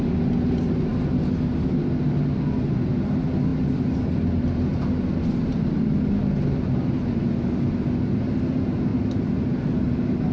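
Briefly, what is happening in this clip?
Scania K230UB single-deck bus's 9-litre five-cylinder diesel engine running steadily, heard from inside the passenger cabin as a constant low drone with a steady hum.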